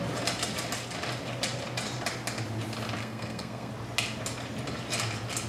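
Puppy eating from a stainless steel bowl: irregular clicks and crunches of food and teeth against the metal.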